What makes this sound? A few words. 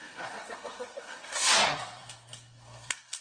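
gunfire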